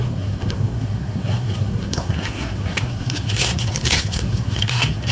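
Small razor saw cutting a string slot in a guitar nut freshly filled with bone dust and super glue: faint, short rasping strokes, irregular and mostly in the second half.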